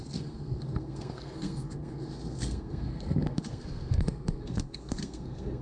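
Kitchen knife cutting into a whole catfish on a wooden cutting board: soft scraping and tearing as the blade works through skin and flesh, with two sharp knocks a little over halfway through.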